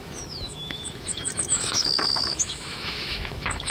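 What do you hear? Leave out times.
Birds chirping: a scatter of short, high rising and falling chirps.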